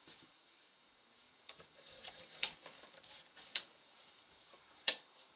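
Hands fitting a rubber drive band over the pulleys of a small wooden automaton mechanism: soft handling taps and rubs, then three sharp snaps, about a second apart, in the second half.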